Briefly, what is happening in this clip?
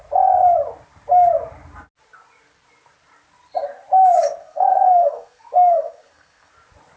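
Spotted dove (derkuku/tekukur) cooing. It gives two phrases of four coos each.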